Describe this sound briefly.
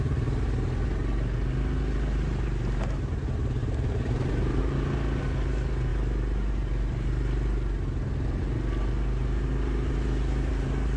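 Yamaha Kodiak ATV's single-cylinder engine running steadily while riding, its pitch wavering a little with the throttle.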